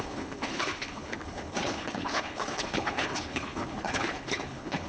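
Badminton rally: irregular sharp taps of rackets striking the shuttlecock, mixed with players' shoes scuffing and stepping on the hard court.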